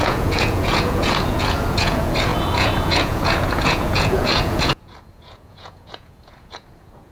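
Metal fish scaler scraping the scales off a whole mrigal carp on aluminium foil, in quick even strokes about three a second. The sound becomes much quieter about four and a half seconds in, with fainter strokes going on.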